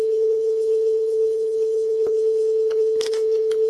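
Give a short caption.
A 440 Hz test tone played from a tone tape on a Technics RS-676 cassette deck: one steady pure tone.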